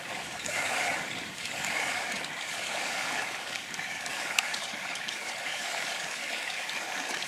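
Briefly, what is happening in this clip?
Choppy lake water lapping and splashing.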